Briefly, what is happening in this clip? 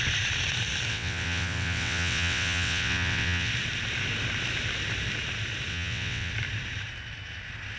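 Wind rushing over the camera's microphone under an open parachute canopy.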